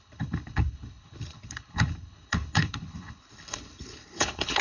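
Scattered plastic clicks and light knocks, about half a dozen of them, as a screwdriver and fingers work a wiring connector loose on a COM2000 steering-column switch unit.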